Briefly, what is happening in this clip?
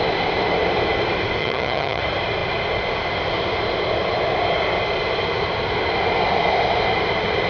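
F-15 jet engines running on the ground, a steady jet noise with a constant high-pitched turbine whine.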